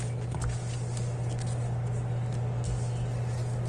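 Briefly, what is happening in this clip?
A deck of tarot cards being shuffled by hand.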